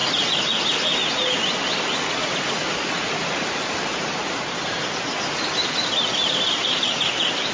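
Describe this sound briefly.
Sea surf rushing steadily, with three short bursts of a rapid, high bird trill.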